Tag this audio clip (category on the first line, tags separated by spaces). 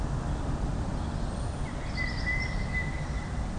Soundscapes > Nature
alice-holt-forest artistic-intervention data-to-sound field-recording modified-soundscape natural-soundscape phenological-recording raspberry-pi soundscape weather-data